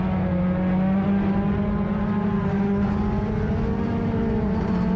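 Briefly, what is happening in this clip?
Dirt-track race car's engine heard from inside the cockpit.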